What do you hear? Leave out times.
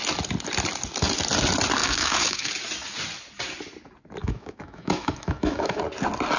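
Cardboard trading-card box being torn open by hand, with plastic wrapping crinkling and scattered taps and clicks of handling.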